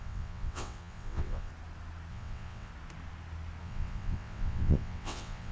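A basketball strikes the metal hoop twice, about half a second in and again near the end, each hit a sharp clang with a short metallic ring, with a few duller knocks just before the second clang, over a steady low rumble.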